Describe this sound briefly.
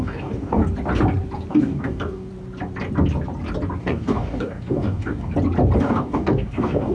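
Water lapping and slapping irregularly against the hull of a small fishing boat, with small knocks and splashes.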